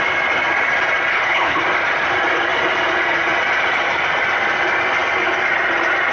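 A model diesel locomotive's DCC sound decoder playing a diesel engine running steadily, heard through the model's small onboard speaker, so it has little deep bass.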